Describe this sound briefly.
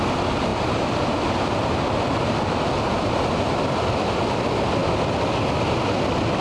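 Waterfall and flooded creek in high water, rushing: a loud, steady wash of water noise with no letup.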